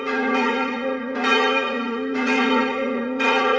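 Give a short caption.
Swinging steel church bells ringing up for a full peal. A single bell starts with slow, widely spaced strokes that come faster as it swings higher.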